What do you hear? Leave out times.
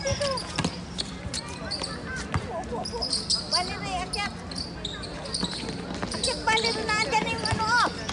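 A basketball bouncing on a hard court several times, with players' voices calling out during play.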